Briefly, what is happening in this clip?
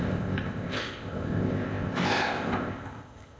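Metal tools clinking and scraping against the bare rear wheel hub of a Land Rover Defender.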